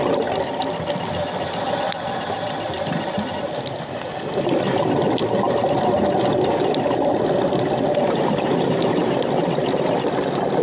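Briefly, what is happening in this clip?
Scuba diver breathing underwater through a regulator.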